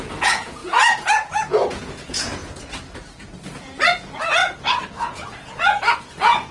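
Dogs barking repeatedly in short runs of sharp barks with brief pauses between them.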